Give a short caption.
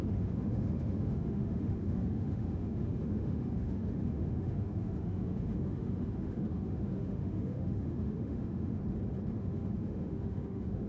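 Airbus A320 jet engines and airframe heard inside the cabin as a steady low rumble while the airliner rolls on the ground, not yet at take-off thrust.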